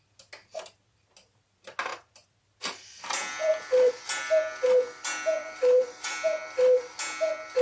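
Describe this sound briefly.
Mechanical chalet-style cuckoo clock striking twelve o'clock. Faint ticking and a few clicks from the strike train come first.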